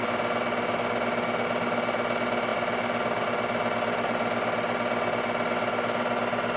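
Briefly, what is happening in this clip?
Technicolor 810 8mm film-loop projector running: a steady mechanical hum made of several held tones, even in level.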